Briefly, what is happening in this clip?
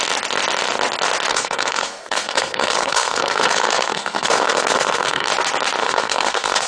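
Strings of firecrackers going off in a rapid, continuous crackle of bangs.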